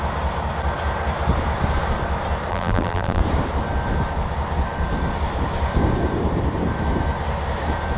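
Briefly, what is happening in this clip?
Canadian Pacific double-stack container cars rolling past with a steady low rumble and wheel clatter.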